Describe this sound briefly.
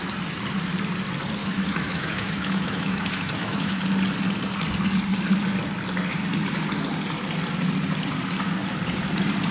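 Hot spring water pouring steadily from a pipe spout and splashing into a tiled bath, with a steady low hum underneath.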